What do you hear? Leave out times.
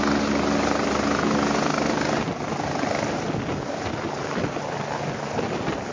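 BK 117 twin-turbine helicopter running on the pad with steady rotor and turbine tones.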